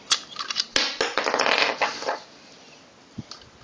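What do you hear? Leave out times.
Plastic blister packaging of a toy cap gun being wrestled open by hand.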